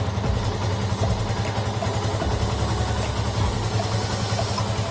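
Motorcycle engine idling steadily, in gear on its stand so the rear wheel and chain keep turning.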